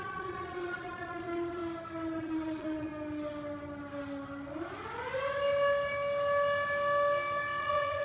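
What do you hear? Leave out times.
Civil defense siren sounding the 9:05 signal for the minute of silence on the anniversary of Atatürk's death.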